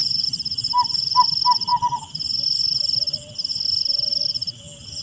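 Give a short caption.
Night insects trilling loudly in long high-pitched pulses, one after another with short breaks.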